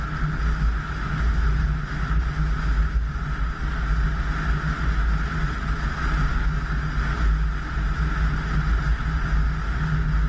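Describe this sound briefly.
A car driving steadily at highway speed on an asphalt road. The engine, tyres and wind blend into a constant, loud low rumble that does not change in pace.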